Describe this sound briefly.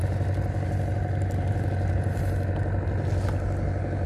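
Steady low engine hum of a boat motor, with scattered small clicks and knocks over it.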